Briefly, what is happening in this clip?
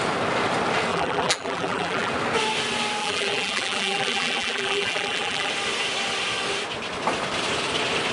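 Steam-powered sawmill running: steady machinery noise.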